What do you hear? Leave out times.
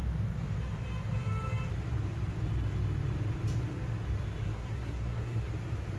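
A steady low rumble.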